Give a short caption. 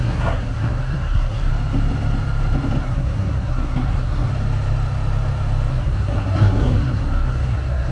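2023 Chevrolet Colorado ZR2's 2.7-litre turbo four-cylinder running at crawling speed as the pickup eases down a slickrock descent.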